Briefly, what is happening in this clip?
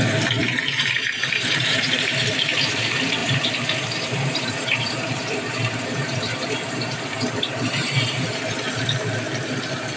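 Chopped onions sizzling steadily in hot oil in a metal wok.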